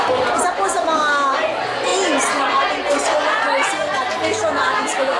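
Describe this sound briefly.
Speech and the chatter of many voices in a large hall.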